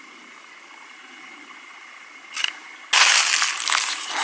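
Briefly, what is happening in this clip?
Dry brush and leaf litter crackling and rustling, as from pushing through or stepping in dry undergrowth.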